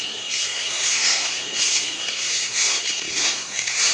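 Dry pigeon-feed mix of maize, peas and small grains being stirred by hand in a plastic tub: a steady rattling rustle of seeds.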